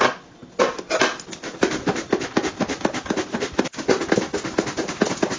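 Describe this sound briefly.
Clicks and knocks of a plastic vegetable slicer and its clear catch container being handled, with two long runs of rapid scraping strokes as cucumber is pushed across the blade.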